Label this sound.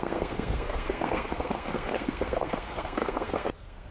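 footsteps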